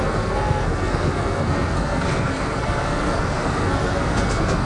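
Subway train running along the track, a steady, loud rumble of wheels and motors heard from inside the car, with a few faint high clicks about halfway through and near the end.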